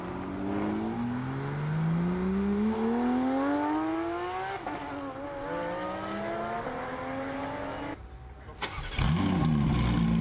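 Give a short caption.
A car accelerates away through several upshifts, its engine note climbing and dropping at each shift.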